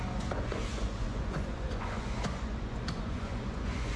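Steady low background rumble with scattered sharp clicks and knocks.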